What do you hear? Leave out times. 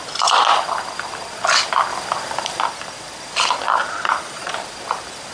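A cat pawing and scrabbling at a plastic circular ball-track toy.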